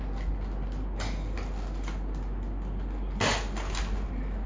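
Plastic clicks and knocks from a modular Nerf toy blaster being taken apart, with one sharp, loud plastic snap about three seconds in and a smaller one near the end.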